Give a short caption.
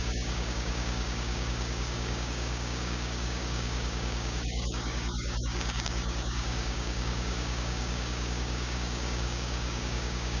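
Steady hiss over a low electrical hum: the recording's noise floor.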